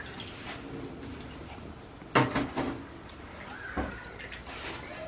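Hands stirring and lifting wet spinach leaves in water in a large stainless-steel bowl: scattered rustling and splashing, loudest about two seconds in, with a dull knock about three and a half seconds in.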